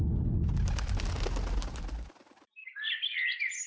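A deep rumble fades out a little over two seconds in. After a brief gap, birds chirp with quick rising and falling whistles until the end.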